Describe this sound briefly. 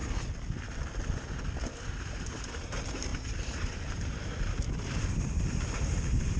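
Pivot Firebird full-suspension mountain bike riding fast down a rocky dirt trail: steady rumble of tyres on dirt and gravel and wind on the microphone, with frequent sharp knocks and rattles as the bike hits rocks and drops.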